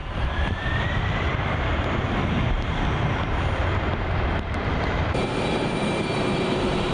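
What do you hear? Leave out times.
Jet airliner landing on a wet runway.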